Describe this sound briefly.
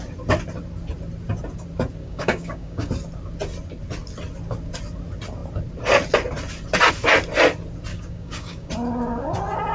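Backyard hens calling.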